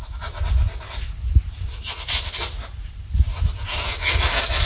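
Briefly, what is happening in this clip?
Kitchen knife scraping along a fish fillet and a plastic cutting board as the skin is cut away from the flesh.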